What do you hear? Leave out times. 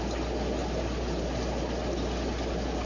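Air-driven aquarium sponge filter bubbling steadily: air rising up the lift tube and breaking at the water surface in a continuous trickling burble, over a steady low hum.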